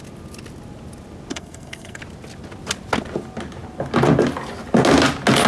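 A few faint taps, then a clear plastic compartment storage box being pulled out and handled, sliding and clattering in two loud bursts near the end.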